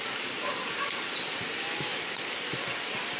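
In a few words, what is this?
ambience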